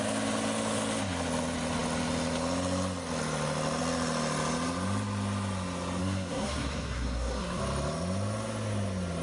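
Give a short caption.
Diesel engine of a Tigercat 635D six-wheel skidder working under load, its pitch rising and falling over and over as it pushes slash with its blade. Heard from inside the cab of another machine.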